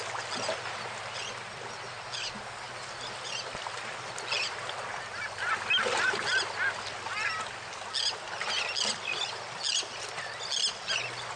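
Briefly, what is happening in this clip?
Birds calling in many short, repeated notes over a steady wash of harbour water around moored boats, with a few louder sharp calls.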